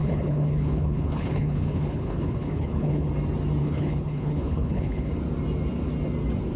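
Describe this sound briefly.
A steady low motor hum, one even droning tone with faint overtones over a little background noise.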